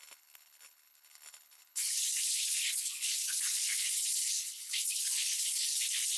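Water running and splashing, starting abruptly about one and a half seconds in and dying away near the end, with a faint quiet hush before it.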